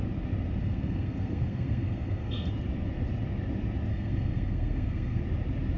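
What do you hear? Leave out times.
Steady low rumble of a car's engine and tyres heard from inside the cabin while driving slowly.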